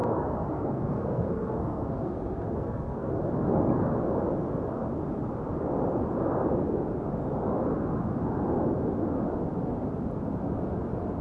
Gavà Mar
Airplanes rising over the sea waves on a nice windy day
Gavà, Spain